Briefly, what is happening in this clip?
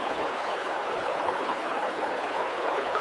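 Steady rushing of running water from a stream, even and unbroken.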